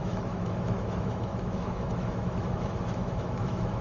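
Steady low machine hum with a faint hiss, unchanging in level.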